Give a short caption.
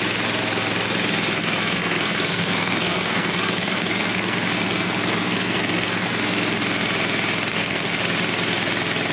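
MechMaxx SM-26 band sawmill running under throttle, its 420 cc, 15 hp gas engine driving the band blade steadily through a log.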